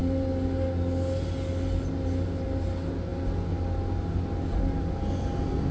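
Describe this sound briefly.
Hydraulic excavator's diesel engine running under digging load, heard from inside the cab, with a steady whine over a low rumble.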